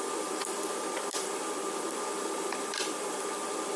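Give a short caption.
Scattered sharp plastic clicks and knocks as a new plastic coolant reservoir is handled and seated in a car's engine bay.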